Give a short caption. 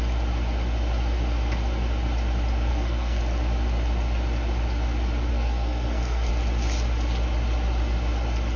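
A steady low hum that holds level throughout, with no separate knocks or changes.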